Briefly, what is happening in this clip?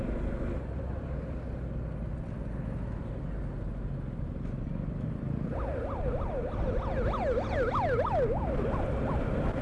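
Motorcycle riding along the road, heard from the rider's position.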